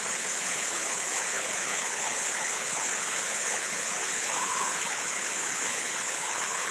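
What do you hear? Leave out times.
Steady rushing of muddy floodwater pouring down a street after a thunderstorm downpour.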